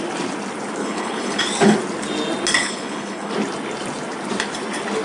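Small-fish curry simmering in a metal pot, with a steady bubbling hiss. A metal ladle knocks against the pot a few times; the two sharpest knocks come about one and a half and two and a half seconds in.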